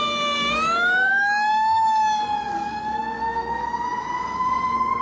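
Fire truck siren wailing: its pitch sags slightly, rises about half a second in, dips again near the middle, then climbs slowly.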